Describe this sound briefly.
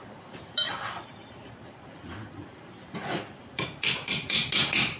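Claw hammer knocking during bricklaying.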